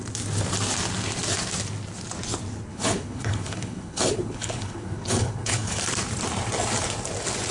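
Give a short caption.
Foam-bead slime (floam) being pressed, folded and stretched by hand, giving a soft, irregular crackling and crunching with scattered sharp pops as the beads and the stretching slime give way.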